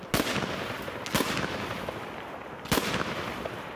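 Aerial firework shells bursting: three sharp bangs, about one and one and a half seconds apart, each trailing off in an echo, over a steady crackle of other fireworks.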